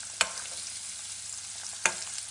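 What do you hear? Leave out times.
Vegetable strips sizzling in hot oil in an aluminium karahi.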